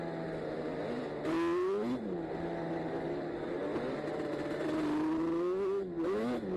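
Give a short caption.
Yamaha Banshee's twin-cylinder two-stroke engine running hard under the rider, revving up and dropping back over and over with throttle changes and gear shifts.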